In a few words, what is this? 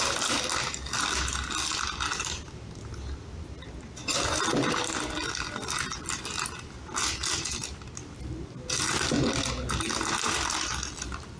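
plastic bag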